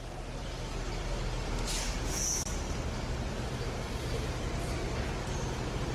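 Street traffic noise dominated by a city bus engine running with a steady low hum, and a short hiss of air brakes about one and a half seconds in.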